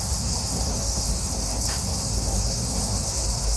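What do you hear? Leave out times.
A steady, high-pitched chorus of insects droning in the grass, over a low, uneven wind rumble on the microphone.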